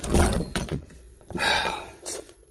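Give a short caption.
A few short hissing bursts from work on a chainsaw engine under a soapy-water pressure leak test.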